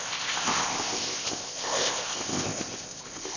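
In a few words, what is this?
fish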